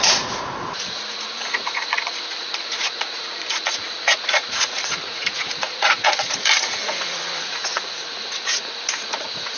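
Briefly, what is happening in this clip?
Wooden dowels sliding and knocking on the workbench as they are pulled from between a plywood panel and contact-cemented veneer.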